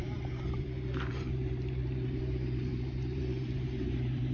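Motorboat engine running steadily on the lake, a low, even drone.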